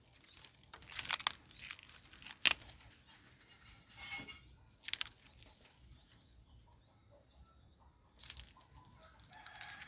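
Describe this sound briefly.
Clear PE plastic wrap round a branch's air layer crinkling and crackling in irregular sharp snaps as hands handle it and pull it tight. A chicken is heard faintly in the background.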